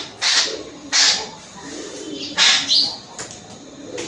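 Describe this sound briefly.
Babblers calling.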